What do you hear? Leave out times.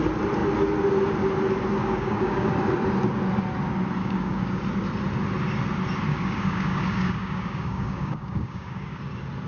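Heavy diesel trucks pulling multi-axle bitrem trailers driving past on a highway, one after another.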